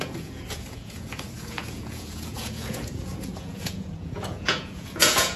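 Gloved hands handling steel surgical instruments and paper on a stainless steel tray: scattered light clicks, then a louder, short rustle of paper or gauze near the end.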